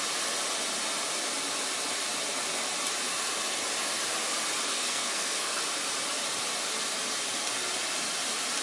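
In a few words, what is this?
hair dryer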